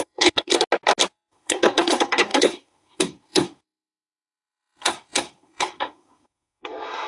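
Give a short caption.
Small magnetic balls snapping onto one another with sharp clicks, in quick clusters separated by pauses.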